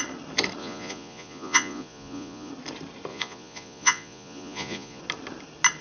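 Metal multimeter probe tips tapping against diode leads on a circuit board during a diode-mode test: about nine faint, sharp ticks at irregular intervals.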